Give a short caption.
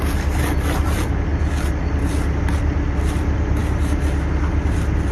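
Car engine idling steadily while it warms up in cold, snowy weather.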